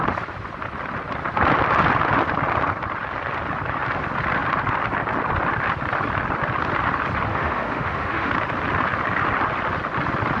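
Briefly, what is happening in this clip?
Steady rushing wind and road noise on the microphone of a moving vehicle travelling along a road, with no clear engine note.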